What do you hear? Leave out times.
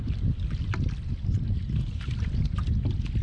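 Wind buffeting the microphone as a steady low rumble, with water slapping and splashing against the hull of a small outrigger boat on choppy sea in scattered short strokes.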